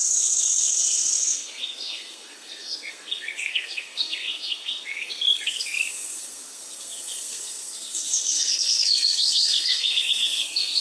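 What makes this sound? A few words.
bird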